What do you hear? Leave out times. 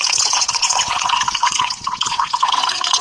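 Liquid poured in a thin stream into a glass, splashing and trickling steadily, the pitch slowly rising as the glass fills.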